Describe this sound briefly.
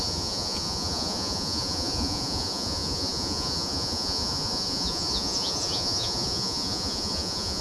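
Steady chorus of crickets in a summer field, one even high-pitched trill throughout.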